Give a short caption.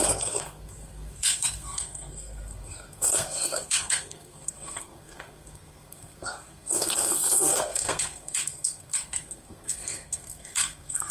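Metal spoon clicking and scraping against a plastic children's plate in irregular short taps, as a child scoops up the last of his food.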